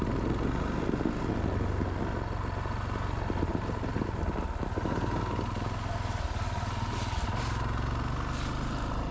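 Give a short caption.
Yamaha Serow trail bike's single-cylinder four-stroke engine running at low road speed.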